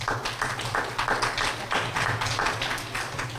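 A small audience applauding with many separate hand claps, thinning out and fading near the end.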